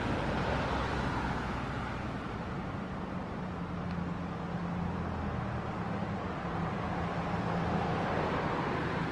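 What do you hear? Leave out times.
Road traffic on a city avenue: cars passing one after another, their engine and tyre noise swelling and fading several times over a steady low hum.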